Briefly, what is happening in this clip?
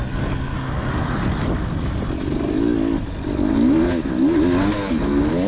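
KTM dirt bike engine, heard from the rider's own bike, revving hard and easing off again and again as the rider throttles through the turns. The pitch climbs in short repeated sweeps.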